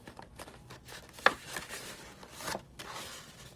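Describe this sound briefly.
Stiff 67 lb cardstock petals of a paper rose rustling and crinkling as hands bend and press them, with scattered sharp clicks and snaps of paper on paper.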